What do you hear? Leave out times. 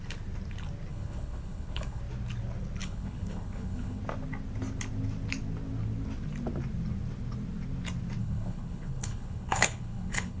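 A person chewing and crunching raw vegetables close to the microphone, a small round green eggplant and cucumber among them, with crisp bites throughout.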